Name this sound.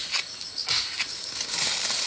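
dry leaves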